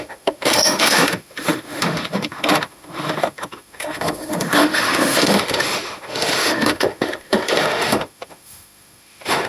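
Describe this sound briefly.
Die-cast toy cars rolled and pushed by hand across a plastic playset: irregular clusters of rattling, clicking and scraping from the small wheels and plastic.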